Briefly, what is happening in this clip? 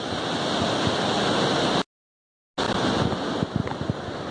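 Snowmelt-swollen mountain creek rushing and cascading over granite boulders in whitewater: a steady, loud rush of water.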